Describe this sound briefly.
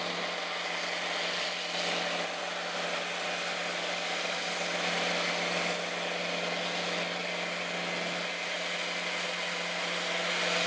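Two Massey Ferguson four-wheel-drive tractors, a 5200 and a 4880, with their diesel engines running hard under heavy load while pulling a 20-bottom plow.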